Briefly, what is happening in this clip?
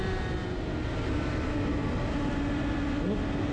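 Yamaha R6's inline-four sport-bike engine at high revs with heavy wind rush. The engine note sinks slowly as the throttle eases.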